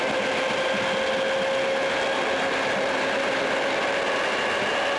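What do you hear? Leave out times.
ČD class 460 electric multiple unit running at speed, heard from inside the train: a loud, steady rush of running noise with the whine of its traction drive rising slowly in pitch as the unit gathers speed.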